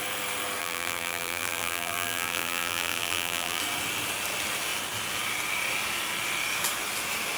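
HO-scale model DB class 78 4-6-4T tank locomotive running with its coaches: a steady small-motor hum and wheels rolling on the rails, with a faint whine that shifts slightly in pitch and one click about six and a half seconds in.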